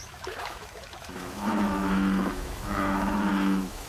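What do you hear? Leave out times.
American bullfrogs calling.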